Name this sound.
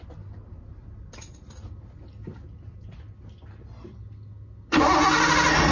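car engine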